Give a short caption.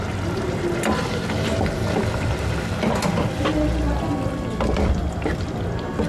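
A plastic serving spoon stirring and scraping in a pot of chicken and potato stew, with scattered clicks and knocks against the pot as the stew is spooned out.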